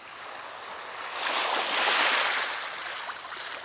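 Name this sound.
water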